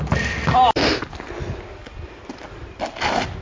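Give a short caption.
A football being kicked on a tarmac court.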